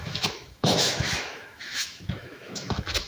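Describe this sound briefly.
Walking on two forearm crutches across a bare wooden floor: rubber crutch tips and steps from a high-heeled pump and a sandal knocking on the boards in an uneven rhythm, about eight to ten knocks.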